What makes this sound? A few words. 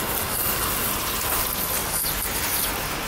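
puppy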